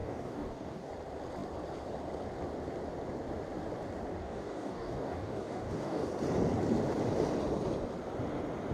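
Sea waves washing against rocks at the water's edge. A wave breaks louder against the rocks about six and a half seconds in.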